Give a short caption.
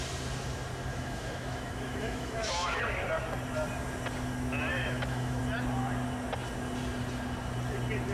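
Idling EMD diesel-electric freight locomotives holding a steady low drone.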